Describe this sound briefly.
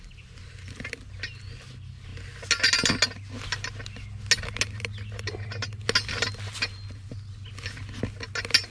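A metal sod plug cutter driven into dry soil by foot and worked back and forth: repeated clinks, knocks and gritty scrapes of metal against dirt.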